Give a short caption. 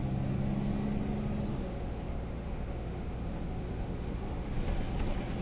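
MAN Lion's City A20 NL city bus's rear-mounted diesel engine and drivetrain running under way, heard from inside the passenger cabin along with road noise and rattles.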